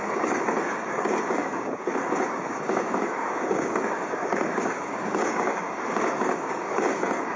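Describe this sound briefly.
Freight train hauled by a JR Freight EF210 electric locomotive approaching and passing close by at speed, the rumble growing louder.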